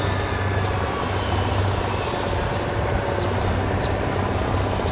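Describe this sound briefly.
Several Kubota DC70 rice combine harvesters running as they cut, a steady low drone with no change in pace.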